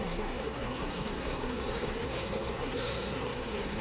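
Snow peas, mushrooms and carrots simmering and hissing in a wok with a little water while a silicone spatula stirs them, over a steady low hum.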